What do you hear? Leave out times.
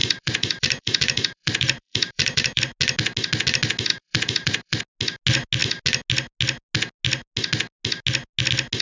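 Typing on a computer keyboard.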